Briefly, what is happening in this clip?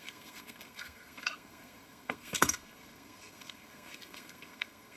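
Adjustable wrench and a Coleman 508A stove's steel fuel tank clicking and knocking as the fuel valve is worked loose and unscrewed by turning the tank by hand.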